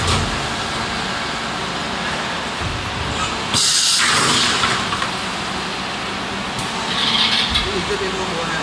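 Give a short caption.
Injection moulding machine running a preform moulding cycle with the mould closed.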